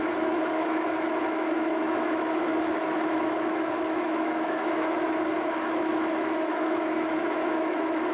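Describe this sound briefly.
Salish-class BC Ferries ferry's machinery running with a steady, unchanging hum over a hiss.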